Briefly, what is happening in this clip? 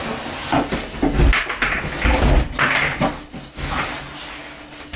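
Large cardboard boxes being handled: flaps pulled open and dragged, with scraping and rustling of cardboard broken by irregular knocks and sharp clicks.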